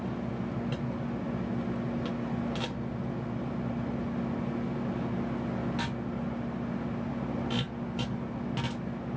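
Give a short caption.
Microwave oven running with a steady hum, with sharp crackling snaps of electrical arcing from a Samsung 850 Evo SSD burning on the turntable.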